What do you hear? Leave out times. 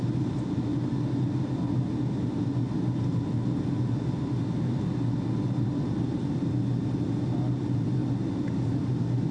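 Steady cabin noise inside a Boeing 757-200 on approach with its flaps extended: a loud, even low drone of engines and rushing air, with faint steady whines above it.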